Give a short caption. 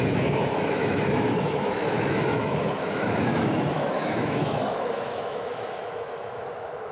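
Electric-hauled passenger train passing close by, its wheels clattering over the rails.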